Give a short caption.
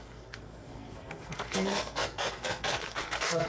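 Paper being torn along the edge of a ruler to get a straight edge, in three drawn-out rips.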